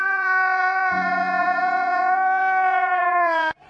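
A man's long, loud wailing cry from a crying-face reaction meme, held on one high pitch. It dips slightly before cutting off abruptly near the end.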